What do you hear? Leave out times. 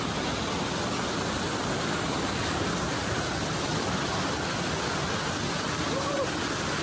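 Waterfall pouring down right at the microphone: a loud, steady rush of falling water splashing onto rock and over the phone.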